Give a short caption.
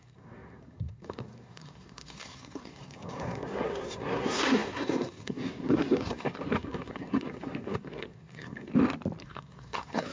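Close-miked crunching and chewing of crisp pavlova meringue with whipped cream, with loud sharp crunches as each bite breaks the meringue.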